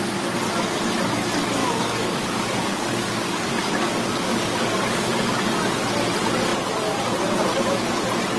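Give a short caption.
Steady rush of running, bubbling water in a live seafood tank, with a faint steady hum beneath.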